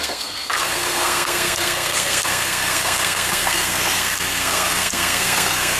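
Car engine idling: a steady low hum under a hiss, with a few light knocks.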